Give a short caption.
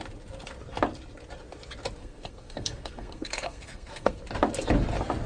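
Small metallic clinks and rattles from coins and bobby pins inside a front-load washer's plastic coin trap, mixed with plastic clicks and knocks as the trap is worked loose from the rubber drain-pump boot. The clicks come irregularly.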